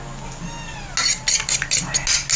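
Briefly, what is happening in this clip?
Raw egg being beaten in a ceramic bowl with a metal utensil.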